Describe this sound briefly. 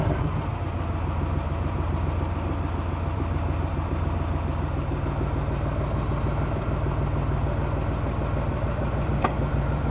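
D1 diesel multiple unit's diesel engine running steadily as the train rolls past, growing slowly louder.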